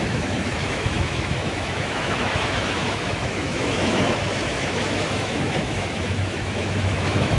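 Ocean surf washing in as a steady rushing noise, with wind gusting on the microphone, the gusts strongest near the end.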